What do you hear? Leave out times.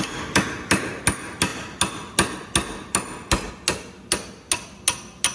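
Hammer beating on a steel chisel held in a steel ball joint housing.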